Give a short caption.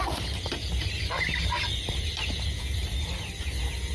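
Domestic geese honking in short calls, several at a time, over a steady low rumble.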